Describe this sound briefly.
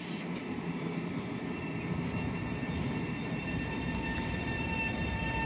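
Long Island Rail Road M7 electric commuter train rolling along the platform: a steady rumble of wheels and running gear.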